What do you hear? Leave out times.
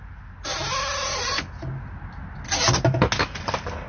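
Aluminium window screen and its frame being worked by hand.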